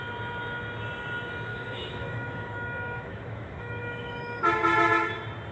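A vehicle horn honks once, loud and under a second long, about four and a half seconds in, over a steady background of faint held tones and hum.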